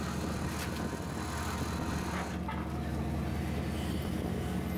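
Boat engine running at a steady low drone, with a couple of light knocks.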